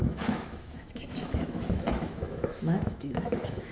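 A cardboard shipping box being handled and worked open: irregular knocks, scrapes and rustling of the cardboard, with a brief murmur of voice near the end.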